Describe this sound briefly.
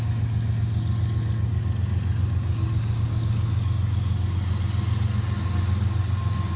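Diesel engines of Union Pacific locomotives leading an intermodal train: a steady low drone that grows gradually louder as the locomotives draw near and pass close by.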